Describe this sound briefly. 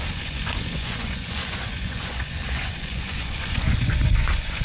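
Whole small fish (Australian salmon and trevally) sizzling steadily as they fry in a frying pan.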